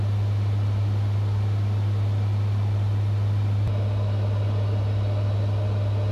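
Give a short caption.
Steady in-flight drone of a turboprop transport aircraft's engines and propellers, heard inside the cockpit.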